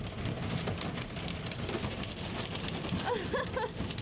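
Hail and heavy rain hitting a sailboat's deck and cabin windows, heard from inside the cabin as a dense, steady clatter of many small impacts.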